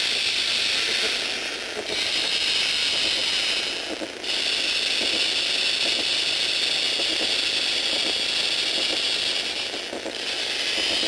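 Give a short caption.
Lego Mindstorms NXT motors driving a plastic tread-link conveyor: a steady whirring with a ratcheting clatter of gears and links.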